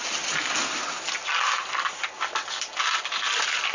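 Tissue paper and packaging rustling and crinkling as hands rummage in a cardboard box, a run of quick, irregular crackles.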